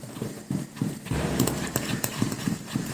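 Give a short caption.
A utensil knocking against a bowl in quick, uneven taps as a flour, cornstarch and water batter is stirred.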